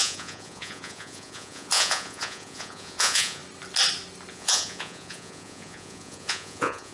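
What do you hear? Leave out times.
Irregular sharp clicks and small knocks, about a dozen, from a screwdriver driving screws into a hand blender's hard plastic housing while the body is handled.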